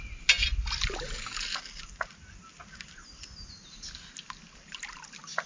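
Shallow floodwater splashing and sloshing as a poly pipe weighted with a steel star picket is plopped in and settled on the bottom, loudest in the first couple of seconds, then softer small splashes and drips from hands moving in the water.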